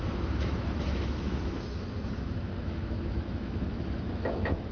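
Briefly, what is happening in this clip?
Diesel truck engine idling with a steady low rumble.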